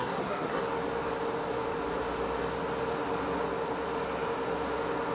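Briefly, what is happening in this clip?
Hobby spray booth's extractor fan running steadily: a constant humming drone with an even rush of air.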